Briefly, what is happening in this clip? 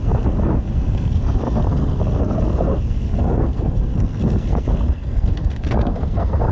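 Wind buffeting the microphone with the tyre rumble and rattling of a Ghost Riot mountain bike riding fast over a rough dirt trail, dotted with frequent irregular knocks.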